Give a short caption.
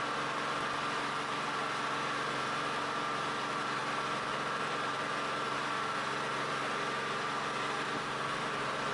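CNC plasma cutter and its machinery running on steel plate: a loud steady hiss and whine over a constant machine hum.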